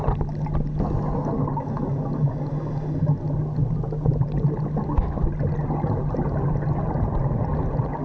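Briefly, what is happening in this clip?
Underwater sound picked up by a dive camera in its housing: a steady low hum under dense, continuous crackling and clicking.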